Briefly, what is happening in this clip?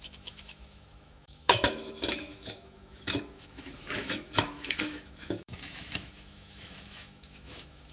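Rubber-gloved hands handling dough and a plastic bowl: scratching, crinkling and rubbing.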